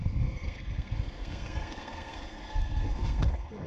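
Radio-controlled crawler truck's electric motor and gears whining faintly as it drives up a dry grassy slope towing a trailer, over a low rumble. A sharp click about three and a half seconds in.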